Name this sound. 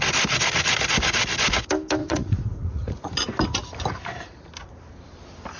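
knife scraping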